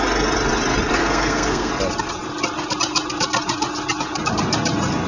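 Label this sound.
machine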